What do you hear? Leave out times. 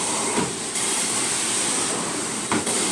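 Carpet-cleaning extraction wand on a vacuum hose pulled over wet carpet: a steady rushing hiss of suction with a high whine, swelling and easing with each stroke, with a few sharp clicks.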